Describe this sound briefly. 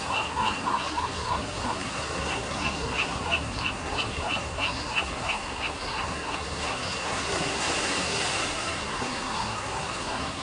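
Small waves washing on a beach under a dense chorus of rapid, evenly repeated chirping calls at several steady pitches.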